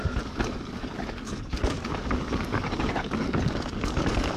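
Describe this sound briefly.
Mountain bike descending a rough natural trail: tyres running over dirt, roots and stones.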